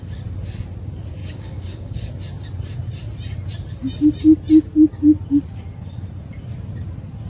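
A coucal calling: a run of about seven deep, evenly spaced hoots lasting about a second and a half, just past the middle.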